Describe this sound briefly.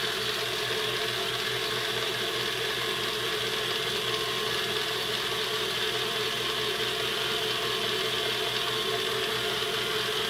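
Benchtop valve refacing machine switched on, its electric motor and grinding stone starting suddenly and running with a steady hum and high whine.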